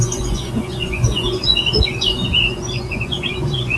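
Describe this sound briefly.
Recorded birdsong played from a YouTube bird video through computer speakers.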